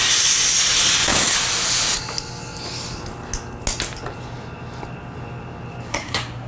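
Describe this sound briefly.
Compressed air hissing from an air nozzle in several bursts over most of the time, blown under a new handlebar grip to work it further onto the throttle tube.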